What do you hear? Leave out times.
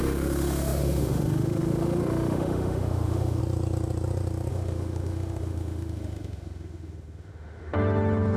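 Honda Ape 100's small single-cylinder four-stroke engine running steadily as the motorcycle rides along a gravel track.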